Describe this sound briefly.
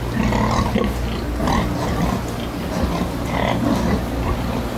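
Pigs grunting now and then in their pens over a steady low hum.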